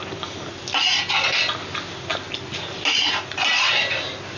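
Spoons scraping and clinking against metal plates as people eat, in a handful of short scrapes.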